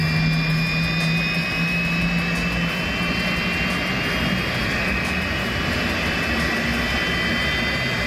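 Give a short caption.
Airliner turbofan engine running, a steady jet roar with several high whine tones that rise slowly in pitch.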